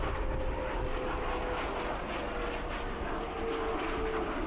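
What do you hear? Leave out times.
Twin rear-mounted turbofan engines of a Bombardier CRJ regional jet at low landing thrust as it flares and touches down: a steady whine that slowly falls in pitch, over a low rumble.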